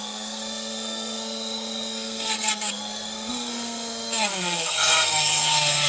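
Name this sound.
rotary tool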